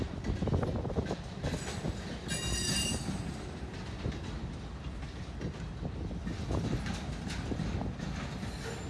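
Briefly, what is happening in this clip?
Empty centerbeam flatcars of a freight train rolling slowly past with a low rumble of wheels on rail, and wheel squeal.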